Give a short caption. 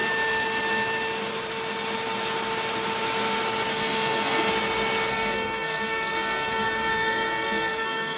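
DeWalt DWP611 compact router spinning on an X-Carve CNC machine as it carves wood, a steady whine with a few held tones.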